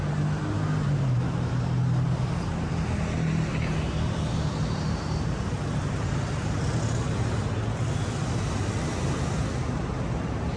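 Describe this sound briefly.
City street traffic: cars and other vehicles passing with a steady rumble of engines and tyre noise.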